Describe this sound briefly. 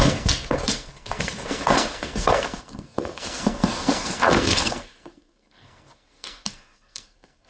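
German shepherd tearing and chewing cardboard: crackly ripping and crunching in two long stretches.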